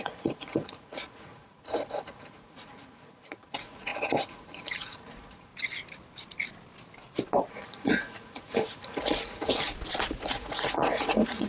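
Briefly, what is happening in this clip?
Piston rings being pressed into the grooves of a chainsaw piston by hand and checked for free movement: small, irregular metal clicks and scraping.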